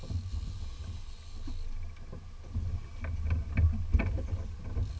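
Steady low rumble of a centre-console fishing boat on open water, with scattered small knocks and clicks.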